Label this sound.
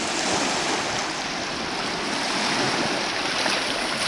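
waves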